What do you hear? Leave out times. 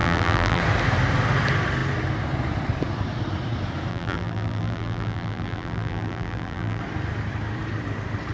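Steady road traffic noise: a vehicle's low engine rumble with a rushing hiss.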